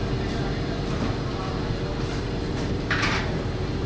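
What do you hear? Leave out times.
A metal spoon knocking and scraping against an aluminium saucepan as minced chicken salad is stirred.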